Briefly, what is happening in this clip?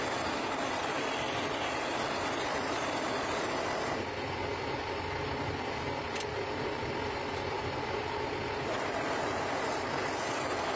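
Metal lathe running steadily, spinning a motorcycle cylinder block in its chuck while the bore is machined, with a few abrupt shifts in tone.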